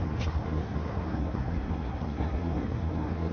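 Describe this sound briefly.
Steady low rumble of outdoor background noise.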